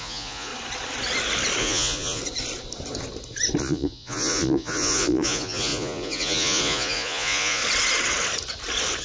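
An RC drift car's tyres sliding and scrubbing on an asphalt driveway, a hissing scrape that swells and fades as the car drifts around. A few sharp knocks come about three and a half to five and a half seconds in, the loudest near the middle.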